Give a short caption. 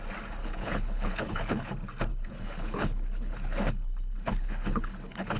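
Wind buffeting the microphone on a small Optimist sailing dinghy, with water rushing and splashing against the hull as it sails through choppy water. The noise is loud and unsteady, with a constant low rumble and many small splashes and knocks.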